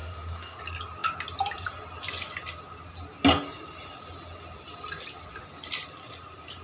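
Handfuls of wet, soaked rice plopping and splashing into boiling water in an aluminium pot. The loudest splash comes about three and a half seconds in, with smaller ones around it, over a steady low hum.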